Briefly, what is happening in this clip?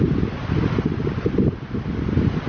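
Wind buffeting the microphone of a handheld camera, an uneven low rumble that flutters throughout.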